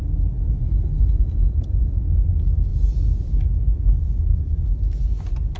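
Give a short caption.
Car cabin noise while driving: a steady, loud low rumble of road and engine.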